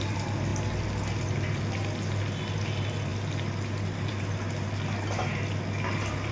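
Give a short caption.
Steady sizzle of food deep-frying in hot oil, with small crackles over a low steady hum.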